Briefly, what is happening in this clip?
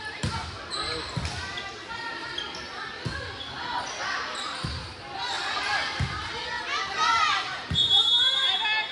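Gym sound of a volleyball match.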